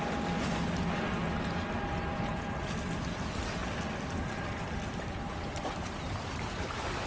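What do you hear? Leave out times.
Jet engines of an Airbus A320-family airliner at high power as it climbs away.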